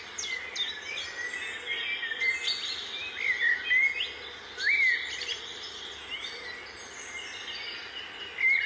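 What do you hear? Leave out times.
Small birds chirping and twittering.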